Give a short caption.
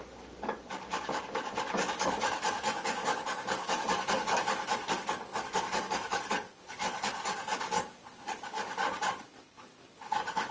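Boiled carrot being grated on a box grater.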